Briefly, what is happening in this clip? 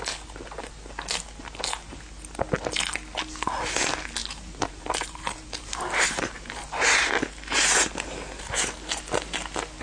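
A person biting into and chewing a chocolate-coated, cream-filled dessert, picked up close by a clip-on microphone: repeated crunchy bites and chewing with scattered small clicks throughout.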